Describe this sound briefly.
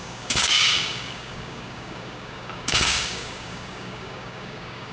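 Hydraulic press loading a cylinder head stud toward its limit at about 9,000 PSI.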